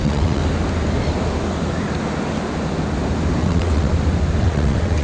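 Wind buffeting the microphone, with sea surf washing against the rocks of a breakwater.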